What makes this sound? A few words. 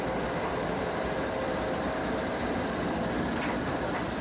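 freight train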